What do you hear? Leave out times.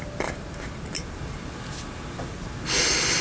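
A screw-top cosmetic cream jar being opened by hand.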